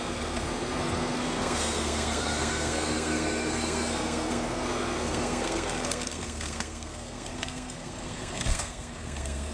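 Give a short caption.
Valmet 941.1 forestry harvester running steadily under hydraulic load, while its harvester head's chainsaw cuts through maritime pine logs several times. Each cut is a short burst of high whining and tearing.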